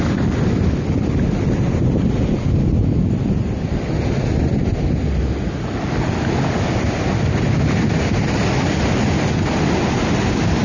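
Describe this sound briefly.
Ocean surf breaking and foam washing up the shore, with wind buffeting the microphone.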